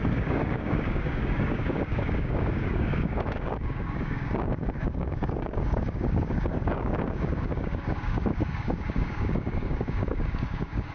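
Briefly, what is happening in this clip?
Wind buffeting the microphone of a moving vehicle, a loud rumbling rush with the vehicle's running noise underneath.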